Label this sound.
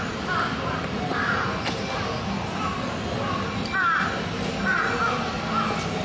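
crow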